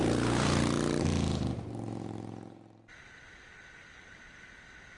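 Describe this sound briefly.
A vehicle engine passing by.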